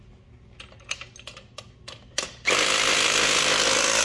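Cordless drill with a socket running a bolt down tight for about a second and a half, starting a little past halfway and stopping sharply. A few light clicks of the socket on the nut come before it.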